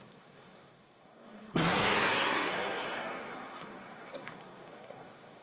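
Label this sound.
rifle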